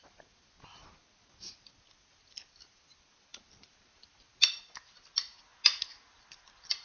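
Soft chewing and mouth sounds of eating rice and beans, then a metal spoon clinking and scraping against the plate several times in the second half, the sharp clinks being the loudest sounds.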